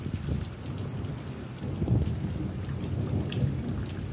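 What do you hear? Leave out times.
Steady rain falling with scattered drip ticks during a thunderstorm.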